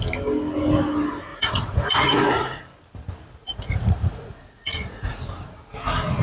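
Metal spoon clinking and scraping against a ceramic bowl of soto and rice, several sharp clinks, with chewing and mouth noises of eating in between.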